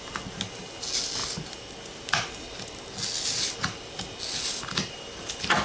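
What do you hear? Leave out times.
Adhesive build-surface sheet being peeled slowly off a 3D printer's heated bed by hand.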